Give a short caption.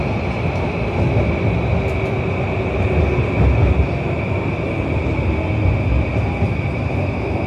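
Running noise inside a JR E235 series electric train's motor car: wheels on rail and body rumble.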